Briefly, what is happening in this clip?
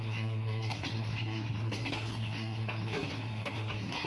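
Pakistan Railways Green Line Express passenger coaches rolling past as the train pulls out, wheels clicking over the rail joints.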